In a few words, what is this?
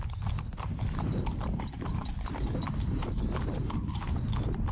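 horse hooves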